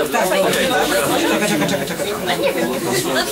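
Indistinct talking: several voices chatting at once in a room, with no words clear enough to make out.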